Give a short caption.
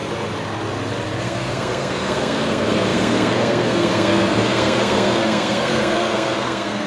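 A pack of crate-engine dirt modified race cars running laps on a dirt oval.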